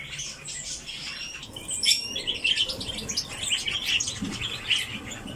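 Pet birds indoors chirping and calling, with many short high calls in quick succession.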